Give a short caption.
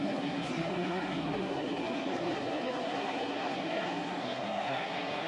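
A pack of dirt-track sportsman race cars running at full throttle.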